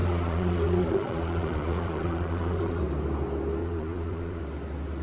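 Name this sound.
engine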